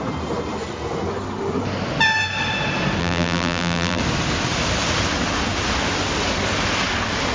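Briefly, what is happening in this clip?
High-speed electric train running past at speed.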